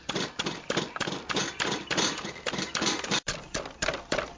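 Wooden pestle pounding galangal in a mortar to make curry paste, with steady thuds about three to four a second. The strokes become sharper and louder about three and a half seconds in.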